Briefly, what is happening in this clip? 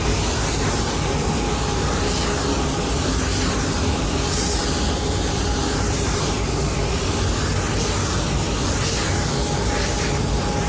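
Compressed-air paint spray gun hissing steadily as paint is sprayed onto a motorcycle helmet, with two short breaks where the trigger is let off.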